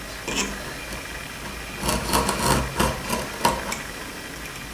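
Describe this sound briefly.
Utility knife drawn along a steel rule, scoring through thin wood veneer in a series of short, uneven scraping strokes.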